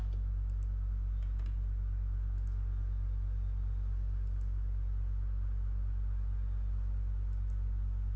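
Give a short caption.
Steady low electrical hum under a few scattered computer mouse and keyboard clicks.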